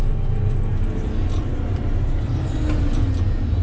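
Komatsu GD655 motor grader's diesel engine running steadily with a low rumble, heard from inside the cab while the grader works the road.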